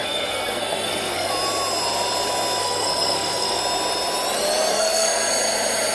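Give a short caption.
Airbot Supersonics Aura cordless stick vacuum running, a steady motor whine over a rush of airflow.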